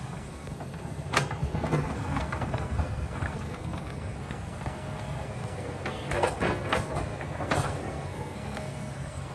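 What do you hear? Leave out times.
Kobelco excavator's diesel engine running steadily under load, with repeated sharp clanks and scrapes of the steel bucket against rock as it digs and shifts boulders.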